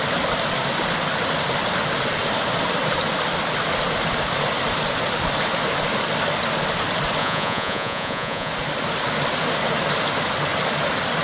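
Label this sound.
stream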